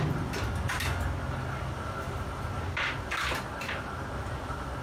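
A few sharp clicks and knocks as cables are unplugged and an Android TV box is handled on a workbench: one about a second in, then two close together around three seconds. A low steady hum runs underneath.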